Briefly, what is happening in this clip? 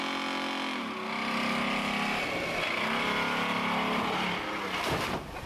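Off-road vehicle engine running and revving.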